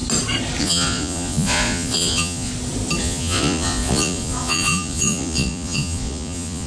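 Spoon clinking and scraping against a bowl while scooping up food, in a string of sharp, irregular clinks, the loudest about half a second, one second and two seconds in.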